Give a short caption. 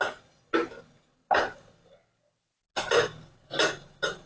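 Metal spoon scraping and knocking against a stainless-steel bowl while stirring melting chocolate pieces in a double boiler: short, irregular strokes, about nine in all.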